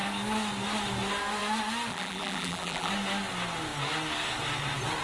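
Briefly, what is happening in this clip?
Supercharged Lotus Exige race car engine heard from inside the cockpit at full speed on track, revving up through the gears with sharp drops in pitch at each shift and rising and falling again through the corners.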